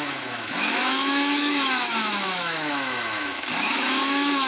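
Electric mixer grinder pulse-chopping coriander, mint and green chillies with a little water to a coarse paste. The motor starts up again about a second in and once more near the end, each run rising quickly in pitch and then slowly falling.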